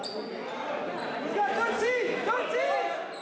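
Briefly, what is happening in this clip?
A basketball being dribbled and bounced on a gym floor during live play, with players' shouts and crowd voices echoing in a large gymnasium.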